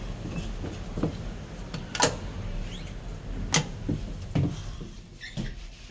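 A few sharp clicks and knocks about a second apart: shoes stepping on the hard floor of a Fuji elevator car, and a foot pressing one of its metal foot-pedal buttons, the door-close pedal, about three and a half seconds in. A low steady hum lies underneath.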